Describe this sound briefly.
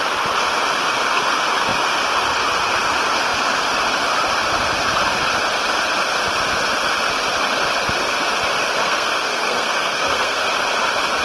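Mountain stream running over rocks and small cascades: a steady rush of water.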